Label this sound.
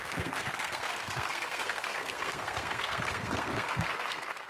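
audience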